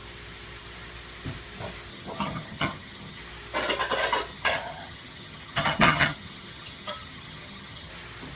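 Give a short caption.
Pots and pans clanking and rattling as a cooking pot is handled.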